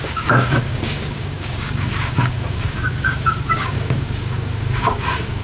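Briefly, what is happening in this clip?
Chef's knife chopping vegetables on a thick wooden cutting board.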